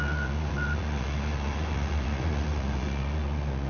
Rusfin, Magallanes y la Antártica Chilena, Chile - storm log - russfin sawmill
busy sawmill, wind 20 km/h, ZOOM F1, XYH-6 cap
Forestal Russfin, 1.2MW central power station using forestry biomass, for a lenga wood sawmill in the middle of Tierra del Fuego.
20 February 2021, ~17:00